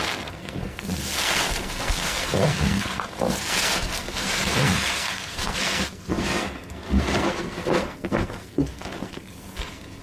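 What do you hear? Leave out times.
Soap-soaked blue sponges being squeezed and pressed by gloved hands in a basin of liquid-soap foam: wet squelching and the crackle of foam, in repeated irregular squeezes.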